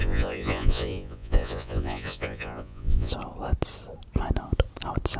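Close-miked ASMR whispering and mouth sounds: a string of short, breathy, hissing whispers broken up by many sharp mouth clicks.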